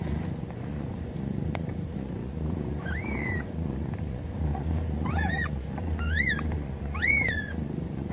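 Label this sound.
cat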